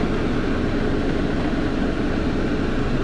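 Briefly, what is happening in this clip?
Steady noise inside a car's cabin, even throughout with no distinct events.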